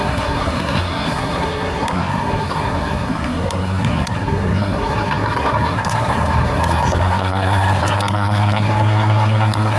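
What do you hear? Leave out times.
Street traffic: motor vehicle engines running close by.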